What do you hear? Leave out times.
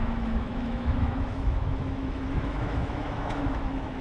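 Riding noise in traffic.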